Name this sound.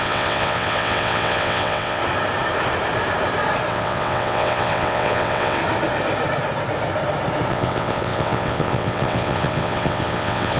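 freight train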